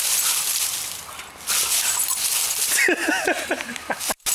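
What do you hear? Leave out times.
An English bulldog thrashing around in dry grass and a low bush after her ball, with steady rustling of dry leaves and twigs.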